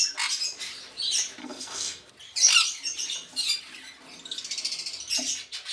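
Small parrots chattering and squawking in quick, harsh, high-pitched bursts.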